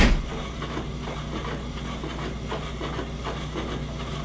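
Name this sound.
cat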